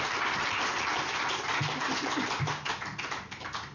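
An audience applauding: a dense patter of hand claps that dies away over a few seconds.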